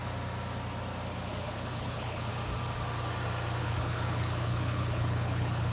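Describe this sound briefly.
Audi V6 five-valve engine idling steadily.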